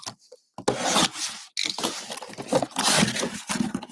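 Small cardboard box being opened by hand: irregular scraping and tearing of cardboard and packing tape as the flaps are pulled apart.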